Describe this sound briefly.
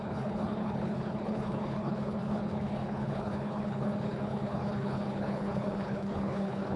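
DJI Phantom 2 quadcopter's brushless motors and propellers humming steadily in flight, heard close up from the camera on the drone.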